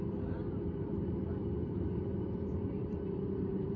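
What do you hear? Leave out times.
Cabin noise inside a Boeing 737 MAX 8, heard from a window seat over the wing: the CFM LEAP-1B engines running at low ground power, a steady drone with several held tones.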